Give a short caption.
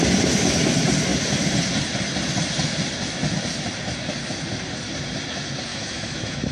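Coal-loaded gondola wagons of a freight train rolling past, their wheels running on the rails.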